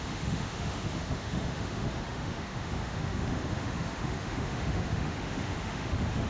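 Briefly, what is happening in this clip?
Strong wind buffeting the microphone in loud, uneven rumbles, over the steady wash of Pacific surf breaking on the beach.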